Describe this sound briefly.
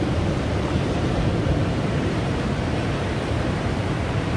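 Ocean surf breaking and washing in among large boulders on a rocky shore.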